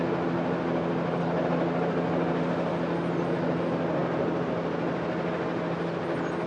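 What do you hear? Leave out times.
A large vehicle engine idling steadily: a constant low hum with several steady tones, some of which fade in and out.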